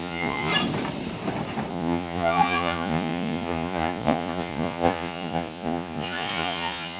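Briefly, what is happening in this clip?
A train of coaches hauled by a small steam saddle-tank locomotive rolls slowly past with a steady rumble, wheels squealing and clicking over the rail joints.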